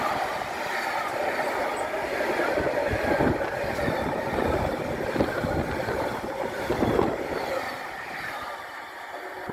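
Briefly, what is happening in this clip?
Electric-hauled freight train of wagons carrying lorry semitrailers passing close at speed: a loud, steady rolling noise of steel wheels on rails, with scattered knocks.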